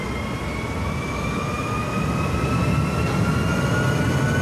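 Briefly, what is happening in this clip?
SNCF Alstom Regiolis electric multiple unit pulling away from the platform.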